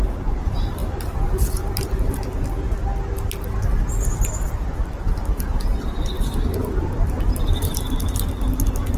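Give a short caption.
Red-bellied woodpecker pecking at a suet cake in a wire cage feeder: irregular sharp taps and clicks. Faint short bird chirps in the background and a low rumble underneath.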